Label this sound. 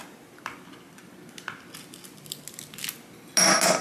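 ice cubes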